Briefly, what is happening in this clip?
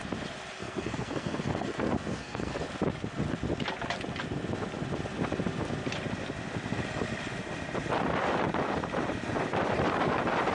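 Diesel engine of a Yanmar mini excavator running as it digs, with frequent sharp knocks and clinks of spades and the bucket striking stony soil.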